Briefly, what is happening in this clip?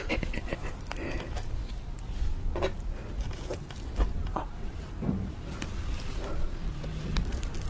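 Hands pulling soft durian pods out of the spiky husk: a run of crackling, tearing and clicking sounds from the husk fibres and flesh.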